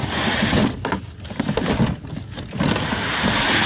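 Metal slide-out storage tray in an exterior camper compartment sliding along its rails, twice: once at the start and again for about the last second, with knocks and clatter of gear in between.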